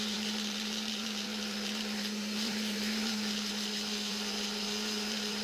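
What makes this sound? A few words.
orbital sander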